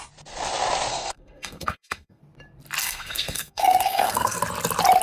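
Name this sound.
ice cubes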